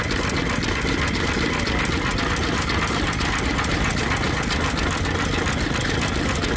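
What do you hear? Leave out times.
Antique stationary engine running steadily, a continuous stream of rapid, even knocks.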